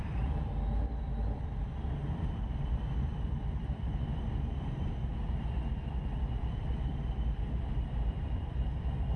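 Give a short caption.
Steady rush of wind and road noise in an open-top convertible at cruising speed, with a deep rumble of wind on the microphone under the car's running engine and tyres.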